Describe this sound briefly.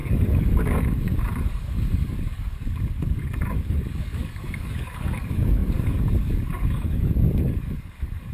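Wind buffeting the microphone and water rushing along the hull of a Dufour 45e sailing yacht under way.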